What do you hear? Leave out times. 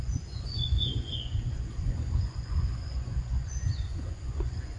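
Outdoor forest ambience.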